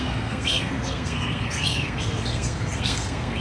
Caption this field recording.
Sounds of various birds and the alarm call of a grey squirrel (after 6:14). The Grey squirrel was possibly reacting to the presence of a nearby dog.